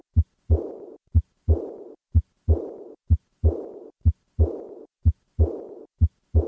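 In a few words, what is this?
heart murmur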